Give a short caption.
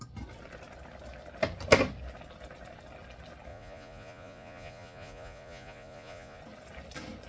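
Chicken broth simmering and bubbling in a wok.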